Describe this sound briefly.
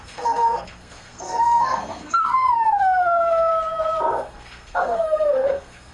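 Dogs howling: a series of long, pitched howls, many sliding down in pitch, with short pauses between them.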